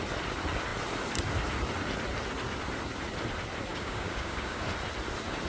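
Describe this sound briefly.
Surf breaking and washing ashore, with wind buffeting the microphone in a steady, uneven low rumble.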